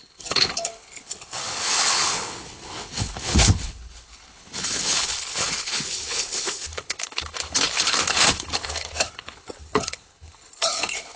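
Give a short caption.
Metal cookware and dishes clinking, rattling and scraping as they are packed into a wooden under-floor storage box, with irregular knocks and rustles of handling.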